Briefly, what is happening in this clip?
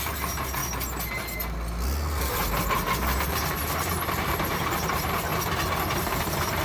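Shantui bulldozer's diesel engine running steadily under work.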